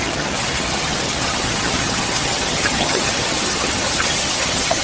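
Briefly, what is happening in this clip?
Steady running water churning into a garden fish pond, with a few short splashes as the fish take floating food pellets at the surface.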